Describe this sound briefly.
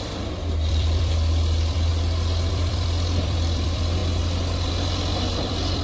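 Crawler bulldozer's diesel engine running hard as the dozer pushes soil and brush with its blade: a steady low drone that swells and dips a few times as the load changes.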